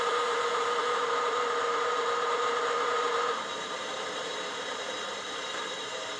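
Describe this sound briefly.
Class 70 diesel locomotive sound from a DCC sound decoder, played through the small speaker of a stationary OO-gauge model.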